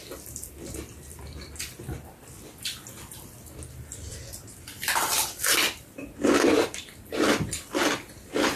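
Several people eating rice and egg curry with their hands: wet chewing and mouth sounds, faint for the first half, then louder and coming thick and fast from about halfway through.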